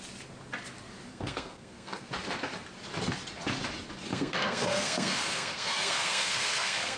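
Light knocks and taps of bench work, then about two and a half seconds of loud, rough rubbing in the middle as a wooden board is worked against the steel bench, with a few more knocks near the end.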